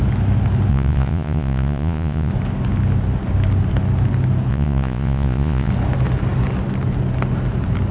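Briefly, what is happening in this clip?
Rain ambience on a wet city street: a steady patter of rain and scattered drips, over a low steady hum.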